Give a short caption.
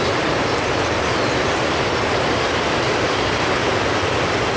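Fast-flowing river water rushing steadily over rapids.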